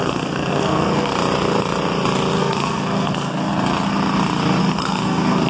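Small garden-tractor engines running steadily under load as the tractors work through deep mud.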